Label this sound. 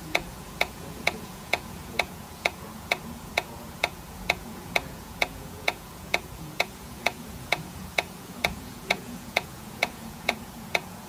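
solar dancing toy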